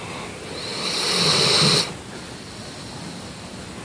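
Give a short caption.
Irish setter resting and breathing heavily through its nose in two long snore-like breaths.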